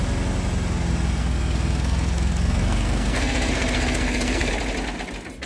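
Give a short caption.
Diesel engine of a mobile crane running steadily while it lifts a heavy machine column, its revs shifting up and down.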